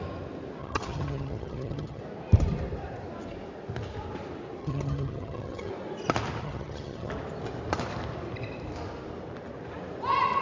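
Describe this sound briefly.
Badminton rally.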